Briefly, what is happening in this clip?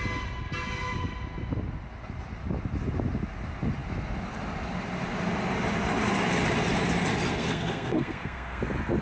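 Street traffic going by.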